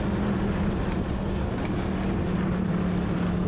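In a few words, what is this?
snowmobile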